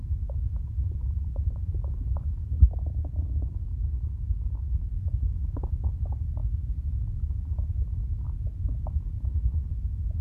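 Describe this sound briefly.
A hungry human stomach growling and gurgling, recorded close: many small gurgles and clicks over a steady low rumble.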